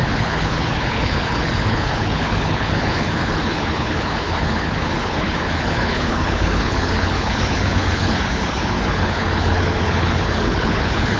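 Steady outdoor city background noise: a low rumble of distant road traffic, with a faint engine hum coming in near the end.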